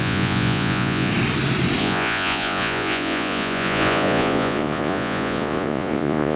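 Bang fai saen, a large black-powder Thai festival rocket, firing its motor at lift-off: a loud, steady rushing noise, its pitch sliding downward from about two and a half seconds in as it climbs away.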